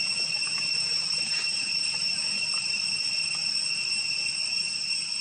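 Steady high-pitched drone of insects, one unbroken whine that holds the same pitch and level throughout.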